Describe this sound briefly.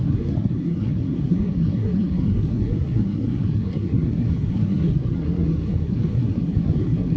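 Cabin noise of a Boeing 757-200 airliner's twin turbofan engines at takeoff power, a steady low rumble, as the jet rolls down the runway and climbs out.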